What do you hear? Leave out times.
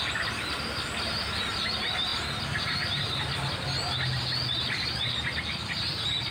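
Small birds chirping and calling in a dense, continuous stream over a steady high insect drone.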